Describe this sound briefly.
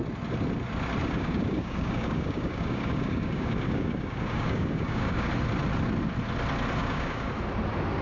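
Diesel buses moving off at close range.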